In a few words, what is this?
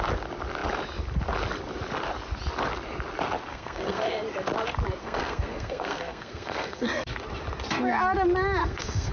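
footsteps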